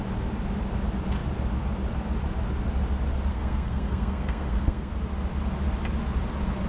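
Steady low hum and hiss of shop background noise, with a few faint light metal ticks as a pry bar works at an engine cover.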